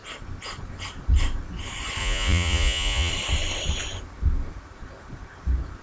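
A person takes a draw on a vape through a Goon 22mm dripping atomizer. Four short clicks come first, then a steady hiss of the draw lasting about two and a half seconds that stops sharply. A quieter breathy exhale follows.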